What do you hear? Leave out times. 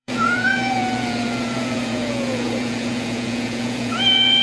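A cat yowling at a dog: long drawn-out wails, the first sliding down in pitch.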